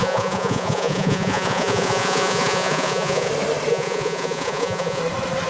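Aquacraft Rio 51 RC speed boat with a water-cooled Leopard 5698 910kV brushless motor on 10S, running flat out: a steady, distant high motor whine that dips slightly in pitch about one and a half seconds in and comes back up, over a hiss of spray as the hull cuts through the water.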